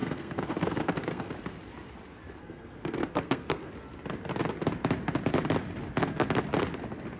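Fireworks display: rapid volleys of bangs and crackling from bursting shells. The barrage eases for about a second and a half, then comes back thick for several seconds.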